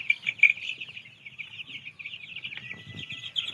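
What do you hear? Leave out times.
A large flock of month-old country (nattu kozhi) chicks peeping together in a dense, continuous chorus, with separate chirps and calls rising out of it all through. A faint low steady hum runs underneath.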